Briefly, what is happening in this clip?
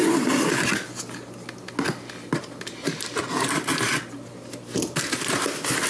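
Cardboard shipping box being handled and opened: scraping and rustling of cardboard with scattered sharp knocks.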